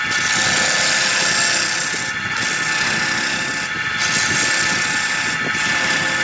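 Wood lathe running while a gouge cuts a large spinning wooden disc: a steady hiss of shavings tearing off over the even whine of the machine, broken by a few short pauses as the tool comes off the wood.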